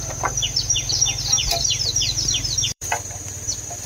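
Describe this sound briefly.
Outdoor farmyard ambience.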